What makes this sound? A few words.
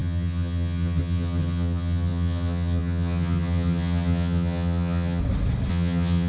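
freight train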